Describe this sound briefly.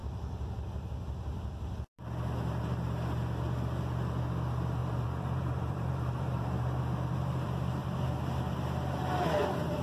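Pickup truck's engine and road noise heard inside the cab while driving, a steady low drone with one short break where the sound cuts out for an instant.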